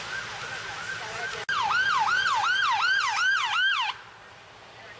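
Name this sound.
siren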